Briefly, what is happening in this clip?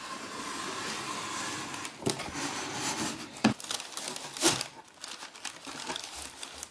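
Tissue paper rustling and crinkling and a cardboard shoebox being handled while sneakers are unpacked, with scattered light knocks.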